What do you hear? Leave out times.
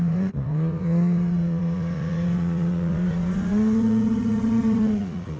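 Snowmobile engine revving up and easing off again and again as the sled is ridden through deep powder, the pitch climbing sharply several times and dropping back between.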